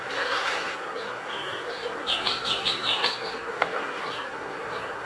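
A small bird chirping faintly in quick runs of high notes, about five in a row around two and a half seconds in and again near the end. A single faint click, a metal spoon touching the plastic pickle tub, comes about four seconds in.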